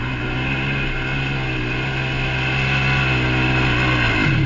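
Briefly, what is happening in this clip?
ATV engine running at a steady pitch.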